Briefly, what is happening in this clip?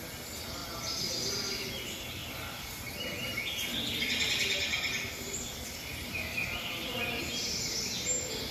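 Wild birds chirping and calling in a nature recording played through a television's speakers.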